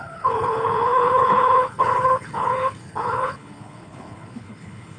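A rooster crowing in the background: one long call starting about half a second in, then three short ones.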